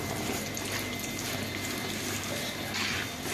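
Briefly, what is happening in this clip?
A hand working flour into a wet butter-and-liquid mixture in a large basin as more flour is poured in.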